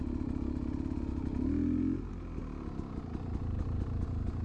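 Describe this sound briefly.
2019 Beta 300RR Race Edition's two-stroke single-cylinder engine revving up and down with the throttle while the dirt bike is ridden.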